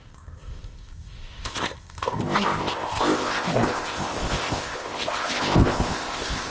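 Heavy splashing and churning of muddy canal water as a person wades and lunges chest-deep through it, surging close to the microphone. It is quieter at first and grows loud about two seconds in.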